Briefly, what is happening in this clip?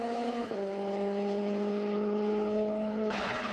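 Race car engine held at high revs on a hill-climb, its pitch climbing through each gear and dropping sharply at the upshifts, several times over.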